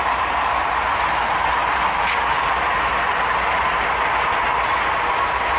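HO scale model train running on the layout's track: a steady whirring rush of wheels and motor, with a faint brief squeak about two seconds in.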